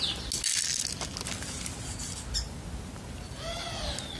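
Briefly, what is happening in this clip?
Cats eating dry kibble off plates.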